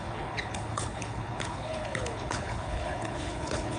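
Pickleball paddles hitting a plastic pickleball in a rally: three sharp pops about a second and a half apart, with fainter pops from play on neighbouring courts.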